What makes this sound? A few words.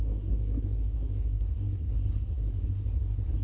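car engine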